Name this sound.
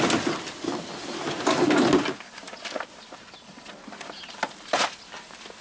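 kayak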